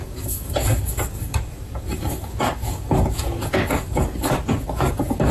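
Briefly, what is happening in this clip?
Phillips screwdriver putting a screw into the bobbin winder bracket of a Brother sewing machine, with faint, irregular clicks and scrapes of the tool and the plastic parts being handled.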